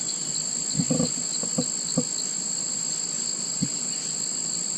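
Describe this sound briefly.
Steady insect chorus in forest, a continuous high shrilling at two pitches.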